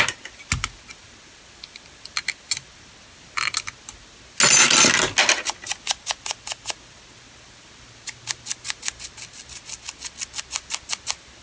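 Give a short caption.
Small hand tools working on a smartphone's bare plastic mid-frame.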